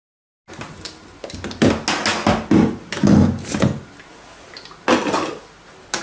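Plastic clicks and knocks from a hand blender's chopper attachment as the lid is twisted off the bowl of puréed peaches and the blade is lifted out. A quick run of knocks comes about half a second in, loudest over the next two seconds, then two more single clicks near the end.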